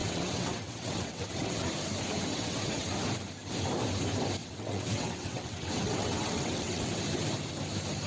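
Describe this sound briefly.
Steady machinery noise of an automatic cable-tie production line: a dense hiss over a low steady hum, dipping briefly now and then.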